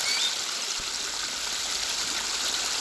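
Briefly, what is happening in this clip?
Water of a small rocky stream cascading and splashing over stones: a steady, loud rushing.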